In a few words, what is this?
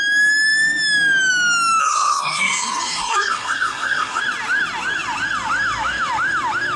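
fire engine siren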